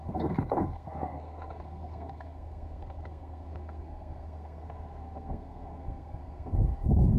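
A few light clicks and knocks of gear being handled, then a low steady hum, then from about six and a half seconds in, wind buffeting the microphone in a loud low rumble.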